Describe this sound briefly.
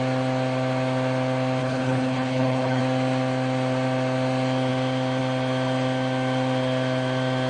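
Echo PB-8010 backpack leaf blower's two-stroke engine running steadily at full throttle, with the rush of air from its fan.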